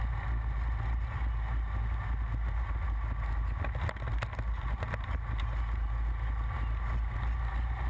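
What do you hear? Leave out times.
Honda Rancher ATV running at a steady cruising speed on a dirt road, a loud low rumble with a faint steady whine above it.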